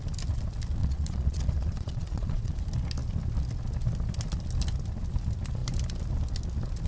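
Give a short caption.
Fire crackling.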